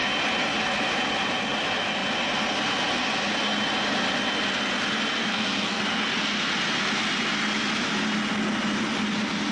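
Boeing 777-300ER's GE90 turbofans running at taxi power: a steady rushing noise with a high whine that fades over the first half and a low hum that grows stronger near the end.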